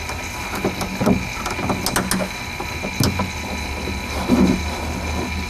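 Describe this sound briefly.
Hand work inside a Ford Contour's stripped rear door as the new window glass is fastened in: scattered clicks, knocks and rattles of tools and hardware against the door's sheet metal.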